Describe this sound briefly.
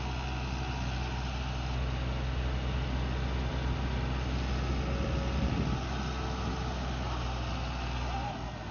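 Tractor diesel engines running hard under load as a New Holland 3630 strains to pull a stuck John Deere 5210 free, its rear tyres spinning in loose soil.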